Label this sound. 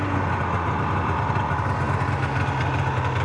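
snowmobile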